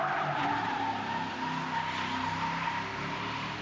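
GMC pickup truck spinning its rear tyres in a donut: a steady tyre squeal over the engine held at high revs. The squeal slowly drops in pitch and eases after a couple of seconds.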